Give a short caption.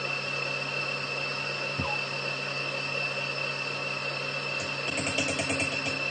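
Electric stand mixer running steadily with a constant motor whine, beating cake batter for a few more minutes of mixing.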